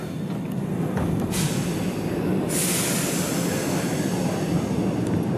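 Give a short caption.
Toyama Chihō Railway 14760-series electric train standing at the platform, humming steadily, with three loud hisses of compressed air let out, the first as the door slides open.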